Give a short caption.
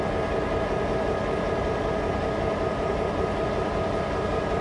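CSX diesel locomotives of a yard shifter idling: a steady engine drone with several constant tones held over a low rumble, not changing in pitch or level.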